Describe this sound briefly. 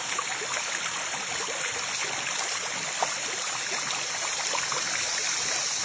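Shallow forest stream running steadily over rock slabs, a constant rush and trickle, with scattered small splashes and drips as water is stirred in the pool.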